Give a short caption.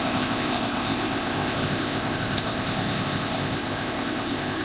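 Steady whir of a ventilation blower running continuously, a dense even hum with no change in speed.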